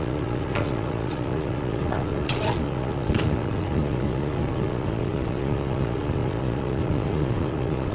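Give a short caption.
Steady machine hum, like a shop fan running.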